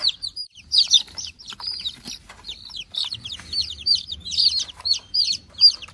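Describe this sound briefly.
Chicks peeping continuously.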